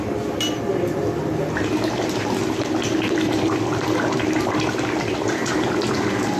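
Chicken curry gravy boiling in a metal kadai, bubbling steadily with frequent small pops.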